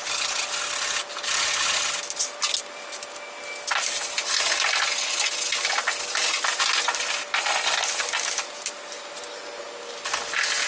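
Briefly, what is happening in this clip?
Sandpaper on a hand sanding block rubbed back and forth over cured metal glaze filler on a car's steel lower quarter panel. It makes a scraping hiss in uneven strokes, with brief pauses.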